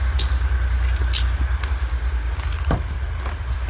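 Handling noise on a handheld camera: a low steady rumble with a few short rustles and clicks as a hand works at a boarded-up wooden cabin door.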